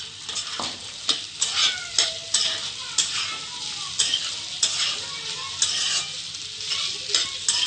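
Steel spatula scraping and stirring boiled potato cubes and green peas in a metal kadhai, with the oil sizzling underneath. The scrapes come about twice a second.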